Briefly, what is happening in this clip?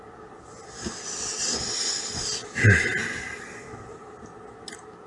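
A person moving and breathing close to a phone's microphone.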